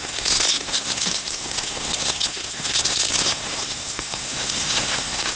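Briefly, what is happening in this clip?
Plastic pool-skimmer parts being handled on a workbench: irregular clicks, light knocks and rustling, a few of them louder.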